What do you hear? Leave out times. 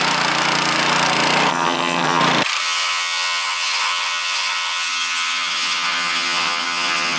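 Texas petrol motor cultivator running, its rotating tines milling hard, grassy soil.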